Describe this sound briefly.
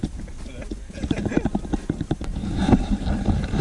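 Muffled, indistinct voices with irregular knocks and rumble, dulled by a waterproof camera housing.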